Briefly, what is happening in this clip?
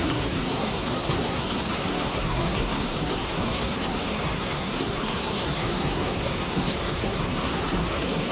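Heavy rain falling steadily on a tin roof, a dense, even hiss of drops.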